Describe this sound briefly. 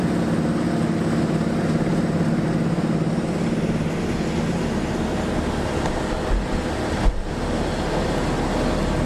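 Heavy diesel engines of road-paving machinery running steadily with a constant engine hum.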